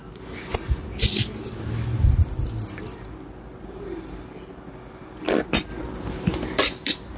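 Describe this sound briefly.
Handling sounds at a meal table as a hot sauce bottle is squeezed over fries and put aside.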